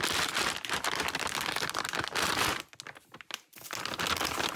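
Plastic packaging crinkling and rustling as a new set of RC car tyres is handled and unwrapped, in two stretches with a short break about two and a half seconds in.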